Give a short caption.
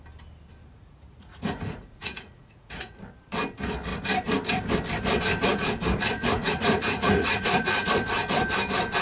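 Hacksaw cutting steel held in a bench vise, in quick, even back-and-forth strokes.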